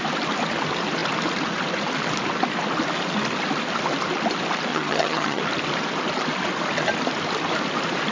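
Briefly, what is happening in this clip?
Small woodland stream running steadily over stones in a shallow cascade, with a few faint clicks.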